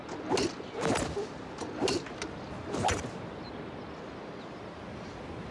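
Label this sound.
knock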